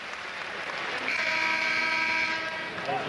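Arena crowd noise, then a basketball arena horn sounds one steady, multi-tone blast lasting about a second and a half, starting about a second in.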